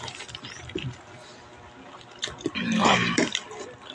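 A spoon and fork clicking and scraping on a plate of crab and rice as it is eaten, in a few short ticks. A short burst of voice comes about three seconds in.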